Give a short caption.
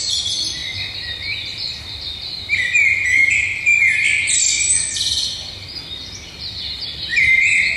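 Birds singing.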